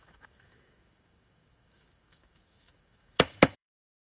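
Trading cards being handled and flipped through, with soft rustles and light ticks, then two sharp clicks in quick succession near the end, after which the sound cuts out completely.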